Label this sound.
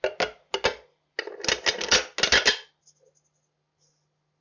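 pouring water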